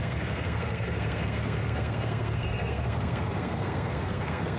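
The diesel engine of an abra, a wooden Dubai Creek water taxi, running with a steady low sound.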